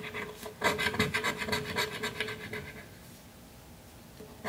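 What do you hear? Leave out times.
A coin scraping the coating off a paper scratch-off lottery ticket.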